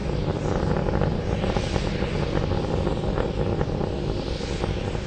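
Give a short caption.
SpaceX Starship prototype's Raptor rocket engines firing during ascent, heard from the ground as a steady rumble with crackle, now on two engines after a planned shutdown of the third.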